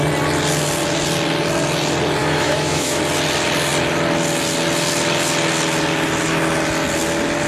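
Antique tractor's engine running hard at steady full throttle, pulling the weight sled under load, with its wheels digging in the dirt.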